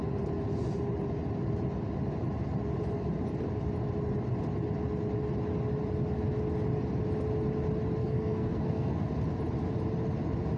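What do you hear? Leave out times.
A road vehicle cruising steadily on freshly resurfaced asphalt, heard from inside the cabin: continuous engine and tyre noise with a hum that rises a little in pitch and falls back again.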